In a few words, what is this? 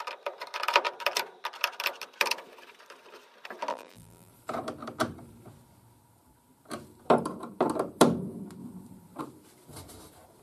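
hose clamp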